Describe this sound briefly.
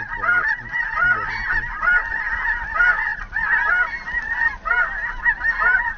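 Dense chorus of snow goose calls.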